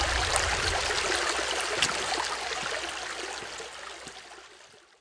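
A shallow, rocky creek running and trickling over stones, fading out steadily over about four seconds.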